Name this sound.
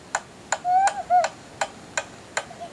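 hammer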